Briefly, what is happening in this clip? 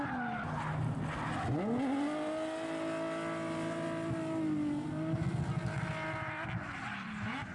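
Drift cars' engines revving hard.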